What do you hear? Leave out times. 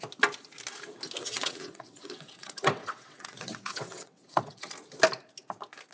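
Fuel rail with its fuel injectors being worked free and lifted out of the engine: irregular clicks, rattles and rustling of plastic, metal and wiring being handled.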